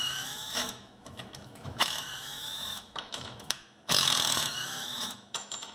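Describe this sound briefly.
Hercules 12V cordless impact driver backing deck screws out of soft wood in reverse, hammering in about four short bursts with pauses between.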